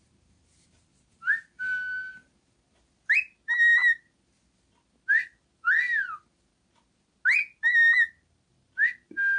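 Male cockatiel whistling a repeated two-note phrase: a quick rising note, then a longer held or arched note. The phrase comes five times, about every two seconds.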